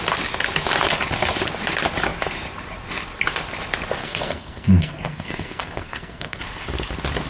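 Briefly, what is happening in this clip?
Plastic snack bag of popcorn crinkling as it is handled, with the crunch of popcorn being chewed.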